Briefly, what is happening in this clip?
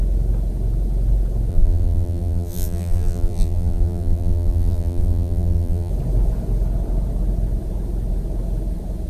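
Parked car's engine idling, a steady low rumble heard from inside the cabin.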